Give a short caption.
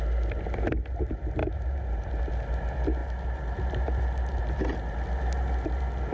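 Underwater audio from a camera towed behind a boat: a steady low rumble of the towing boat's motor and water rushing past the housing, with scattered short clicks and knocks.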